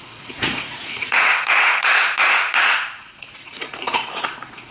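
Close-miked chewing of McDonald's fast food: a run of sharp, wet mouth clicks and crunches about a second in, then a few fainter smacks near the end.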